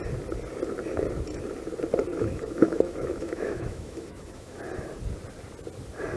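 Mountain bike ridden over a gravel and grass trail: an uneven rumble of tyres on the ground with irregular knocks and rattles from the bike.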